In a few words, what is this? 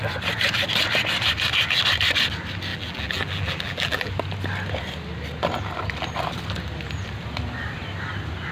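fish scaling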